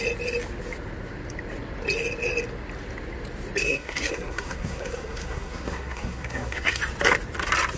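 Hand laminating of fiberglass: a roller and trowel working over resin-wet mat, giving short squeaks every second or two and then a run of crunching scrapes near the end.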